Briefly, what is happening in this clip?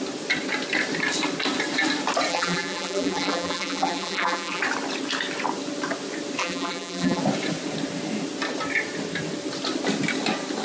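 English bulldog going after ice cubes in a stainless steel water bowl: irregular clinks and knocks of ice and muzzle against the metal bowl, with bouts of lapping and splashing water.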